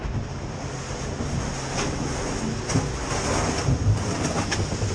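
Steady roar of a tall whitewater waterfall close by, with a deep rumble on the helmet camera's microphone and a few sharp knocks.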